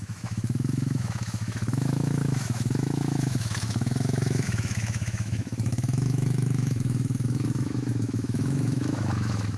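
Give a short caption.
Motorcycle engine running at low revs under a heavy cargo load.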